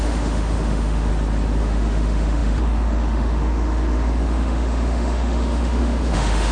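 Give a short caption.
Steady low rumble and rush of floodwater through the streets.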